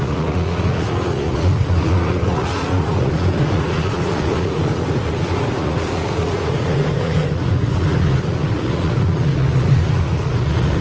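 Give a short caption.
Several demolition derby cars' engines revving up and down over and over, overlapping one another, as the cars drive and ram each other on a dirt track.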